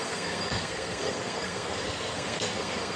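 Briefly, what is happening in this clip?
Bosch BGS21X320 bagless canister vacuum cleaner running steadily with a constant whine as its floor nozzle is pushed across a hard floor.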